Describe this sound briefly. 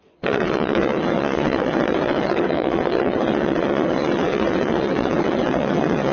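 Steady, loud, rough roar of a tandem-rotor helicopter's rotors, with rotor wash buffeting the microphone.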